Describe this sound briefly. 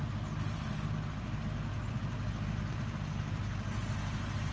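Ferguson 40 tractor engine running steadily under load in the hayfield.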